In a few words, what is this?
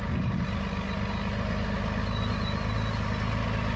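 truck engine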